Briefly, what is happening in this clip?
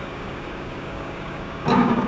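Light clicks and taps of a plastic heat-gun holder being handled and set against the rework station's case, with one short louder rustle later, over a steady faint hiss.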